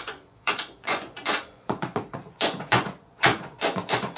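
A rapid, irregular string of sharp clicks and clatters, a dozen or so in four seconds, from hands and a tool working on the Honda Foreman 500 ATV's fittings while its new battery is fastened in.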